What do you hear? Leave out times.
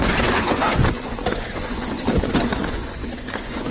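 Full-suspension enduro mountain bike (Santa Cruz Bronson) riding down a dry, rocky dirt trail: continuous tyre and frame noise over the ground with many small knocks and rattles, mixed with wind on the camera.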